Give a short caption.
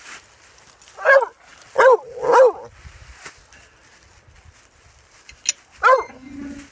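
A dog barking in short, high barks.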